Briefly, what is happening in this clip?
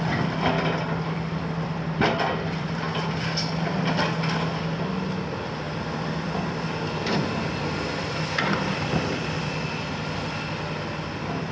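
Hitachi 350-based Kiesel KMC 400 high-reach demolition excavator running steadily, its Isuzu six-cylinder diesel humming, while its demolition grab breaks down a masonry wall.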